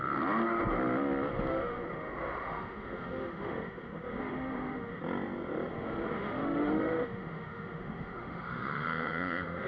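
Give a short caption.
2014 Honda CRF250's single-cylinder four-stroke engine being ridden hard on a motocross track, revving up and dropping back again and again through throttle and gear changes.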